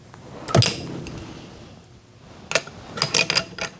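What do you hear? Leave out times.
Metal clinks and clicks of a wrench working the forcing screw of a three-jaw gear puller as it draws a bearing retainer off a tool and cutter grinder spindle.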